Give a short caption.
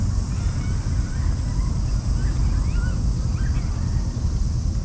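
Outdoor park ambience: wind rumbling on the microphone under a steady high buzz of cicadas in the trees.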